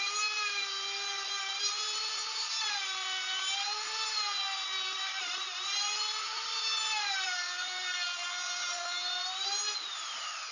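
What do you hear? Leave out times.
Makita electric router running with a high whine as it cuts along the edge of a wooden cabinet door panel, its pitch wavering with the load.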